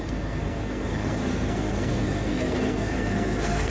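Steady low hum and hiss of a running kitchen gas range, with faint scraping near the end as a spoon starts stirring the tomato sauce in the aluminium pan.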